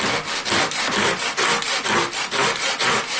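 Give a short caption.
Japanese pull saw cutting wood in quick, even strokes, flush-trimming a plinth edge, with one short pause. After a brief break, a belt sander runs steadily with a whining tone, smoothing the cut flush.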